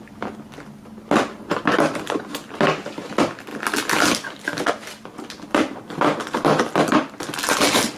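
Perforated cardboard doors of an advent calendar being pressed in and torn open, with the crinkly plastic foil wrapper of a puzzle ball being handled. Irregular snaps and crackles start about a second in.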